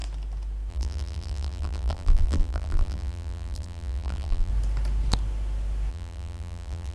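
Computer keyboard being typed on: scattered, irregular key clicks over a steady low hum.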